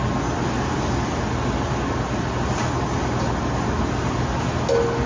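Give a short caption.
Steady whooshing noise of commercial kitchen ventilation, with a constant low hum underneath.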